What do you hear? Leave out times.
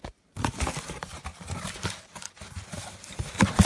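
Cardboard shipping box being opened by hand.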